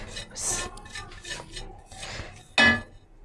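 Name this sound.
glass bowl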